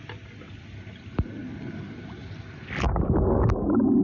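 Water splashing and sloshing in a plastic tub as a hand moves through it. It is faint at first with a single click, then turns suddenly loud and choppy about three seconds in.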